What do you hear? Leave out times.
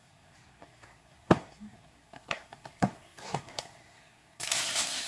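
A cardboard graphics card box being handled: a few sharp knocks and taps.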